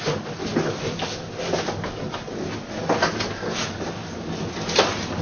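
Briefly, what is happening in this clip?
Scattered knocks, shuffling footsteps and cloth rustling as movers carry a padded upright piano down a hallway and out through a doorway.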